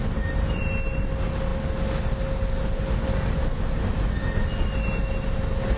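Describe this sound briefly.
Steady low rumble and a constant hum from an arriving oil tanker, mixed with wind on the microphone.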